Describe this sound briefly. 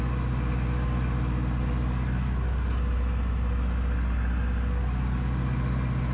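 Zetor tractor's diesel engine running steadily as the tractor drives across a field, heard from inside the cab.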